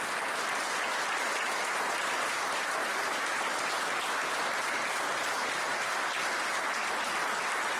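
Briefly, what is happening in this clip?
Audience applauding steadily, a long dense round of clapping.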